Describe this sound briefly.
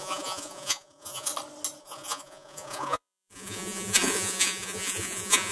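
Metal spoon stirring and scraping sliced onions and ginger-garlic paste around a pressure cooker, with the oil sizzling.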